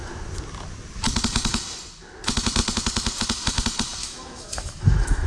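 HPA-powered airsoft rifle firing two full-auto bursts of sharp pops at about fifteen shots a second: a short burst of about nine shots, then a longer one of about twenty shots.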